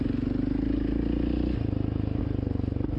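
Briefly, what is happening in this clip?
Yamaha Raptor 700R quad's single-cylinder four-stroke engine running while riding, its note rising and falling with the throttle.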